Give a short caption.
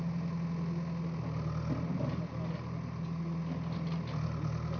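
Backhoe loader's diesel engine running steadily with a low, even hum, with a few sharp knocks now and then.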